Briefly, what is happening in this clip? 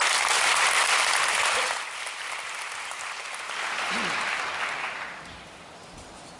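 Audience applauding.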